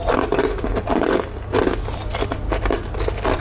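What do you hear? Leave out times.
Hard ice being bitten and chewed: a dense, irregular run of sharp crunches and cracks, close to the microphone.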